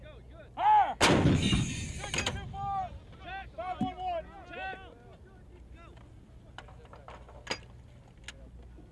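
M119 105 mm towed howitzer firing a single round about a second in: one sharp blast followed by about a second of rolling rumble. A few light clicks follow later.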